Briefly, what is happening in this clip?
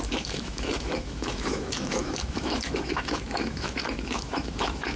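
Close-up biting and chewing of pan-fried dumplings, their crisp browned crust crunching in many short clicks.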